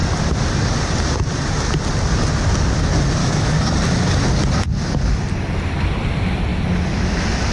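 Wind noise buffeting a helmet-mounted GoPro's microphone on a moving bicycle, a steady low rumbling rush mixed with the hiss of wet road in the rain. The sound dips for an instant about five seconds in.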